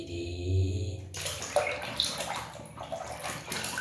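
Water sloshing and splashing in a plastic washbasin as a hand scrubs a small plastic toy bulldozer under the surface. The splashing starts a little over a second in.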